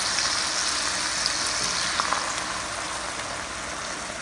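Onions and meatballs frying in hot oil in an enamelled cast-iron braiser, a steady sizzle that slowly fades as tomato sauce is poured in over them.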